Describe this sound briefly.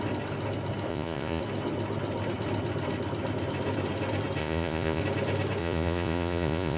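Siemens Siwamat IQ washing machine running, a steady deep motor-and-drum hum that grows slightly louder.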